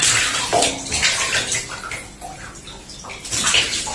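Hands splashing water in a bathtub while washing a wet cat, in short irregular splashes.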